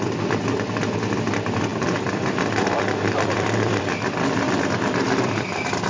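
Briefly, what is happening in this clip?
Big-block Ford V8 of a 1964 Fairlane land-speed car, bored out to 557 cubic inches, running loudly.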